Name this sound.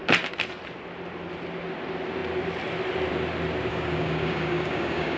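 spatula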